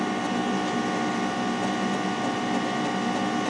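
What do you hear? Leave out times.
Macintosh SE running with a steady mechanical hum of several fixed tones from its fan and drives while it copies files off an 800K floppy to a Zip 100 disk.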